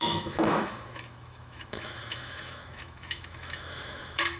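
Light metallic clicks and clinks of a ratchet socket and bolt handled against a steel suspension arm on a workbench, busiest in the first second, with a few single clicks after. A faint steady low hum sits underneath from about a second in.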